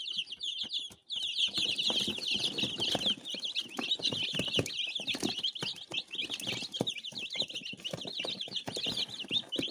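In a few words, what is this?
chick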